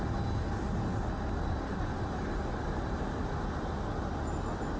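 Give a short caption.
Steady outdoor airshow ambience: an even low rumble with a faint constant whine.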